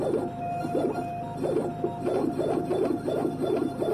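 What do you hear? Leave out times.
Dental milling machine cutting a porcelain block with two burs under water spray.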